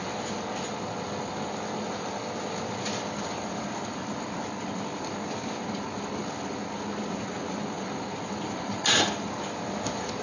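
Steady hiss and bubbling of aquarium aeration, broken about nine seconds in by one short, loud splash as a redtail catfish lunges up at the surface for a feeder fish.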